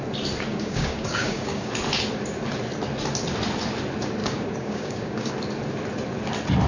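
Water splashing and dripping as a mink swims in a small glass tank and climbs out dripping onto a vinyl pool liner, with several short splashes and one louder thump near the end.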